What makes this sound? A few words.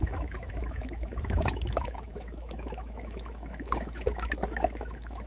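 water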